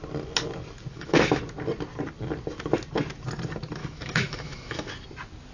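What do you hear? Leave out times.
Irregular sharp clicks and light scrapes of a screwdriver working the screws out of a D-Link gigabit switch's circuit board in its plastic case, with small parts being handled.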